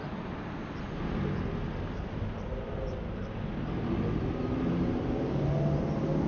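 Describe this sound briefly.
Car cabin noise inside a Toyota while driving.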